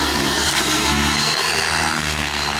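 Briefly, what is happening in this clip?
Align T-Rex 600E electric RC helicopter flying aerobatics: a steady low beat from the main rotor under a whine from the motor and blades, its pitch rising and falling as the helicopter swoops and changes load.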